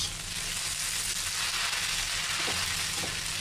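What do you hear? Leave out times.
Okra sizzling as it dry-fries in oil in a steel kadhai, with no water added. A perforated steel spatula stirs and scrapes against the pan.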